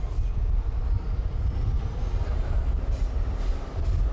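Tatra 8x8 trial truck's diesel engine working under load as the truck crawls over rough ground, a deep steady rumble.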